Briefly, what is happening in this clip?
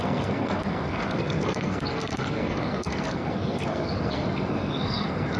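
Scattered crisp crunches of a fried peanut cracker (rempeyek kacang) being bitten and chewed.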